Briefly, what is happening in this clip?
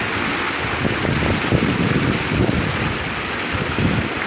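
Steady rush of a heavy jet of pump water gushing from an outlet pipe into a brick tank, churning the surface, with the irregular sloshes of a man moving in the water.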